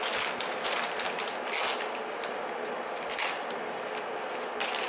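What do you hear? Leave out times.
Plastic packaging crinkling and a fabric organizer bag rustling as they are handled, in irregular short bursts.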